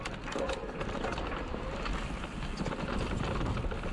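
Mountain bike riding along a dirt forest trail: tyre noise with irregular knocks and rattles from the bike over the ground.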